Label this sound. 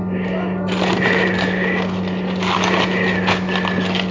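aluminium foil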